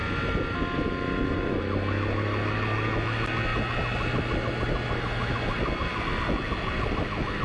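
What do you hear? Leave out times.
Motorcycle engine running hard at speed, its pitch rising and stepping with gear changes, over constant wind rush.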